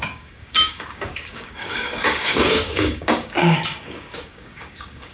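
Chopsticks and spoons clinking and tapping against bowls, a frying pan and a metal tray during a meal, in scattered sharp clicks. A short breathy sound comes about halfway through.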